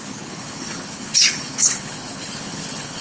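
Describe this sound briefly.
Baby macaque giving short, high-pitched squeaks.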